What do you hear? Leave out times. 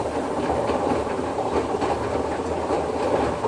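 LG front-loading washing machine's drum starting to turn and tumbling wet laundry.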